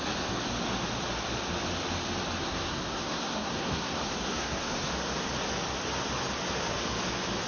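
Mountain waterfall cascading over rocks into a pool below: a steady rush of falling water.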